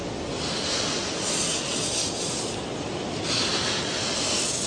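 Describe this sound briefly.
Sand being scraped and pushed in repeated hissing, rasping sweeps, about five or six in all, as a female Nile crocodile covers her freshly laid eggs in the nest.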